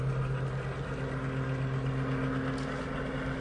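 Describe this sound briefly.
G scale model train running on outdoor track, heard from on board.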